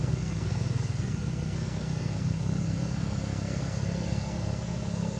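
An engine running steadily, a low even hum that does not change.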